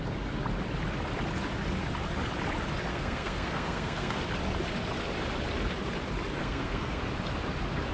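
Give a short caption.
Steady rushing of river water pouring through a narrow rock channel at a low waterfall.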